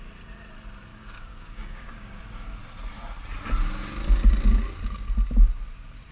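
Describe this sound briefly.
Off-road motorbike engines revving in repeated bursts as the bikes ride through mud at a distance.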